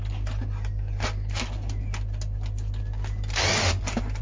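Light clicks and taps of a cordless drill-driver and hands working inside a plastic CD cassette player casing. About three and a half seconds in comes one brief, loud burst as the DeWalt cordless drill-driver is run on a screw that won't come out.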